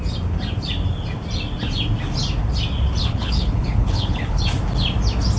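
Small birds chirping in quick short calls, several a second, over a steady low rumble.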